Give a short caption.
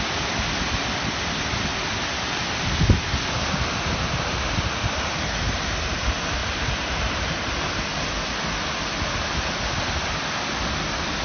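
A waterfall's steady rush of falling water, a hiss spread evenly from low to high pitches. A low rumble swells and fades underneath.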